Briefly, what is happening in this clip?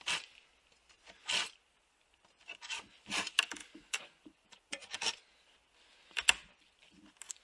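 Wooden branch being handled against a tree trunk: irregular knocks, scrapes and rubbing of wood on bark, with a few sharp knocks spread through.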